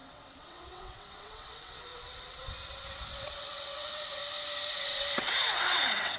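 Zipline trolley's pulley wheels rolling down the cable: a whirring whine that rises in pitch and grows louder as the rider picks up speed. About five seconds in there is a sharp click, then a rushing noise and a whine that drops in pitch as the trolley passes close by.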